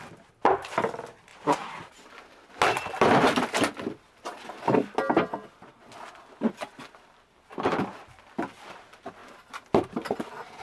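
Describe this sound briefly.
Firewood logs knocking and clattering against each other in irregular bursts of sharp wooden knocks.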